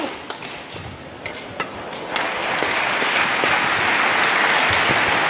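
Badminton rackets hitting a shuttlecock several times in a rally, with a sneaker squeaking on the court floor, then about two and a half seconds in an arena crowd breaks into steady applause.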